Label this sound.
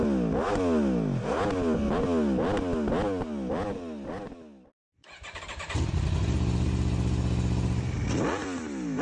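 motorcycle engine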